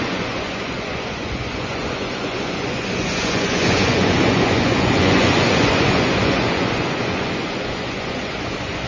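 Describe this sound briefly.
Rough sea churning and rushing along a moving ship's hull.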